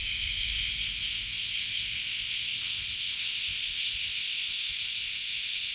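Cicadas buzzing in a dense summer chorus: a loud, steady, high-pitched drone with a fast pulsing texture. It fades out at the very end.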